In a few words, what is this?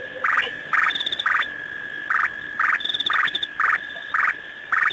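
calling animal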